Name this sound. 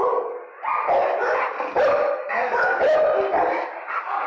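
dog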